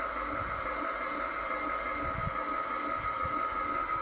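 Heng Long King Tiger RC tank's turret traversing under radio control, a steady electric whine from its traverse motor and gearbox, with a few low knocks.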